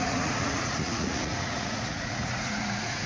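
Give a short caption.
Scania lorry's diesel engine running at low revs, growing louder as the truck approaches and drives past close by. Its engine note drops as it goes by, with tyre noise from the wet road.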